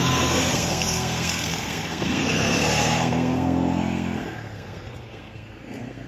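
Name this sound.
ATV engine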